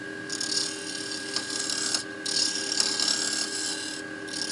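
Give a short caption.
Wood lathe running with a steady motor whine while a hand-held turning tool cuts the spinning glued-up wooden vase blank.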